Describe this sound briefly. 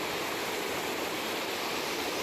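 Steady rushing of a river in flood, a fast, high, muddy current pouring past.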